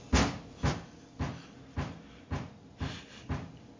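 Heavy footsteps thudding in an even rhythm, about two a second, stopping near the end.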